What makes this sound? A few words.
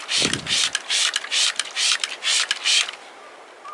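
spray bottle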